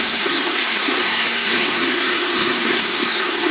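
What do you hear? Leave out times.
Abrasive blast gun in a blast cabinet hissing steadily as it strips paint and rust from a pressed-steel toy truck cab, with a steady low hum underneath.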